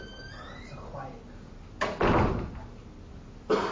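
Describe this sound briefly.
A short high-pitched squeak.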